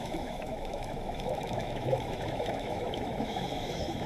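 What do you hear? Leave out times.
Steady muffled water rushing and gurgling, as heard underwater through a camera housing.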